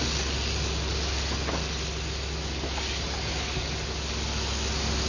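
Overhead-drive sheep shearing machine running steadily, a low hum from the motor and down tube, with the handpiece's comb and cutter clipping through fleece.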